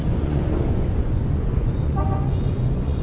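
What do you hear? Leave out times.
Motorbike riding through dense motorbike and truck traffic: a steady low rumble of engines and road noise.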